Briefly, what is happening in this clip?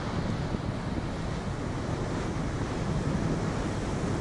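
Wind buffeting the microphone over the steady rush of sea water past a moving boat.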